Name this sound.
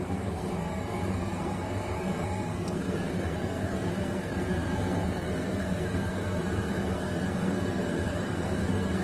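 surface grinder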